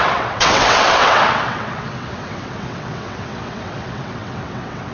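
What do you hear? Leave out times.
Glock 19 9mm pistol fired about a dozen times in an indoor range.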